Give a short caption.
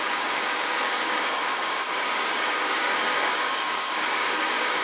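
DAMA DMD0620 CNC drilling machine's spindle driving a drill bit through a stack of metal joint plates: a steady mechanical whine and cutting noise as it drills.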